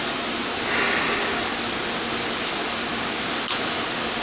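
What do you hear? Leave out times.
A hard draw on a sub-ohm vape tank, a TFV8 Cloud Beast with a 0.2-ohm coil fired at 125 watts.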